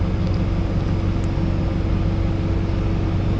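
Steady low mechanical hum with a faint hiss, heard inside a car's cabin.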